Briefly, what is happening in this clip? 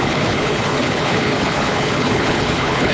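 Steady whine and roar of aircraft turbines: several high steady tones over a rushing noise, with the set of tones shifting abruptly a few times.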